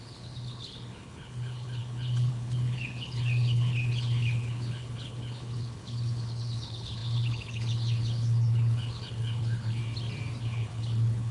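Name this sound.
bird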